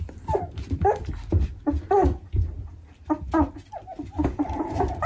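Very young Border Collie puppies making a string of short, high squeaks and whines while they play-fight, with faint scuffling between the calls. The calls come more densely near the end.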